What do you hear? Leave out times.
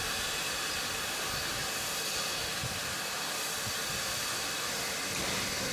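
Narrow-gauge steam tank locomotive hissing steam steadily.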